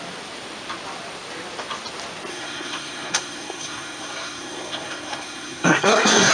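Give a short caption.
Vinyl decal and its backing being handled at a workbench.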